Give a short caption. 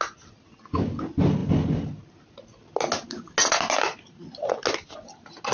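A small fired terracotta clay cup, coated in white paste, being bitten and chewed: irregular bursts of crunching and cracking.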